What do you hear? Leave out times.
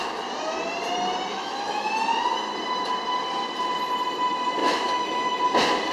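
R142A subway train accelerating away along elevated track.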